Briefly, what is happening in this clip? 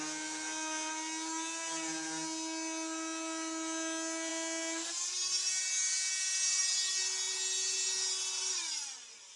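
Handheld electric power tool cutting holes in thin-wall PVC pipe.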